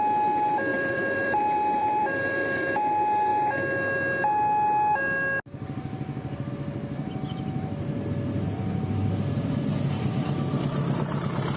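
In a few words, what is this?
level crossing alarm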